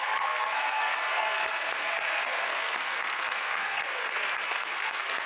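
Audience applauding: dense, fast, irregular clapping that stays loud and steady.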